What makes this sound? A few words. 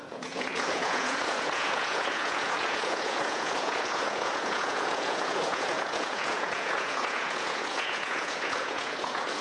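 audience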